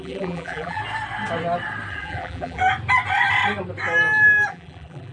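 A rooster crowing once, a loud call of about two seconds starting around two and a half seconds in.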